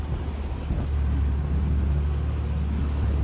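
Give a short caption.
Twin Yamaha 115 outboard motors running steadily at speed as a low rumble, with wind buffeting the microphone and water rushing past the hull.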